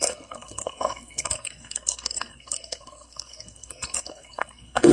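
Minced garlic being shaken and scraped out of a glass jar onto diced chicken in a pot, with small clicks against the jar and faint wet dripping. A louder sound comes right at the end.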